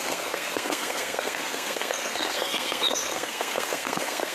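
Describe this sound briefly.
Heavy rain falling steadily, a dense hiss with many sharp close drop hits on nearby surfaces.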